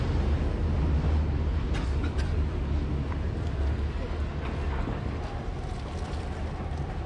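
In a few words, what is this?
train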